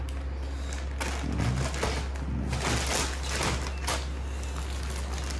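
Knife knocking against a cutting board as raw chicken is cut up: about seven sharp, irregular knocks, over a steady low electrical hum.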